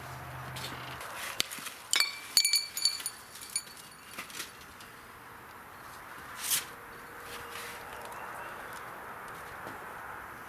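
Handling of a wooden sand-casting flask and the steel screwdrivers wedged in its corners: a few light metallic clinks with a short ring about one and a half to two and a half seconds in, then scattered small knocks as the cope is lifted off. A low hum stops about half a second in.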